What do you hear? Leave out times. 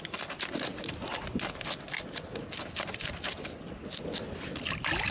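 A knife scraping scales off a bluegill.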